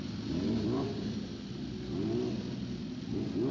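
Sport motorcycle engine revved in short throttle blips, about three times, each rising and falling in pitch over a steady idle.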